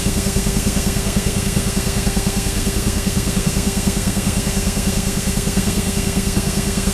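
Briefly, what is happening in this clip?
Steady machine running noise: a low hum with a fast, even pulsing rhythm and a constant whine above it, unchanging throughout.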